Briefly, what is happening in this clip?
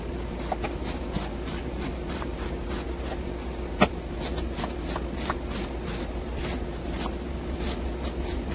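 Kitchen knife chopping onion and ginger on a thick wooden cutting board.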